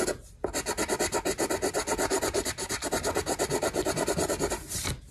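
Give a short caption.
Coloured pencil scribbling on paper in fast back-and-forth strokes as leaves are shaded in, with a few short pauses.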